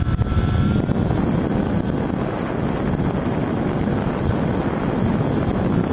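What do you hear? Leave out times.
Brushless electric motor and propeller of a foam Fun Jet RC plane, heard from the onboard camera as a steady high whine over heavy wind rush.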